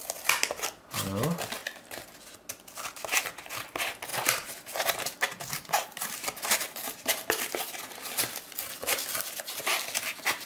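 Leatherman Raptor rescue shears, with one smooth and one finely serrated blade, cutting through thick corrugated cardboard wrapped in packing tape: a long run of irregular crunching snips and crackles. The shears have to bite hard; this is the hardest material they have cut so far.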